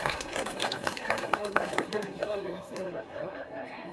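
A small group clapping over overlapping chatter; the claps thin out and stop about two seconds in, leaving mixed talking voices.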